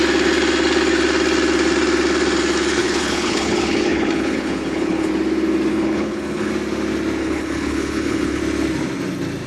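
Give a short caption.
OMC 3.0 four-cylinder sterndrive engine running steadily at idle, out of the water on its trailer and cooled from a garden hose.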